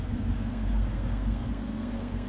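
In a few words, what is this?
machine hum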